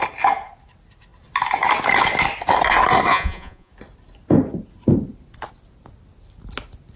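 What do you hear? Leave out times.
Slime being squished and stretched by hand.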